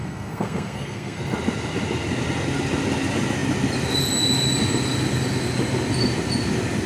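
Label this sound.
electric train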